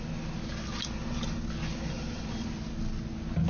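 A spatula scrapes thick custard filling out of a glass mixing bowl into a pie shell, with soft wet squishing, a sharp click about half a second in and a dull thud near the end.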